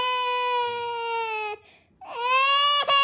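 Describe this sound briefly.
A baby crying in two long wails.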